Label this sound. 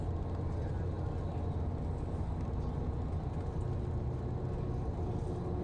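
bus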